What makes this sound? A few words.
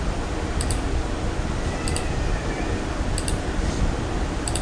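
computer mouse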